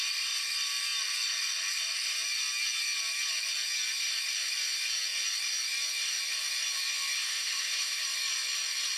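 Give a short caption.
Dremel rotary tool on a flexible shaft running at high speed, grinding the steel of a knife's tang, a steady high whine.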